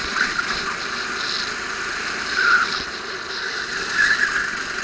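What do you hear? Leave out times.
Go-kart engine heard onboard at racing pace, the revs rising and falling lap after lap through the corners, with a high squeal in places and short louder bursts.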